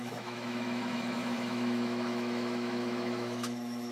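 Homemade milling machine's spindle motor running with a steady electric hum, turning a 9.5 mm drill against a metal block that it is not cutting. A brief click about three and a half seconds in.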